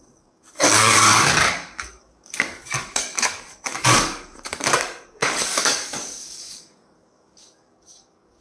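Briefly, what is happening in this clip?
A long latex balloon being handled and bent: scattered rubbing, squeaking and rustling sounds in short bursts.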